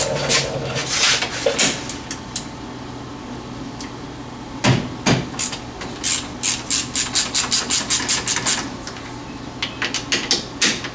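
Hand ratchet clicking as it turns a brake caliper bolt loose on a UTV's front hub, in runs of quick even clicks at about four a second, with a couple of louder metal knocks from the tools about four and a half seconds in.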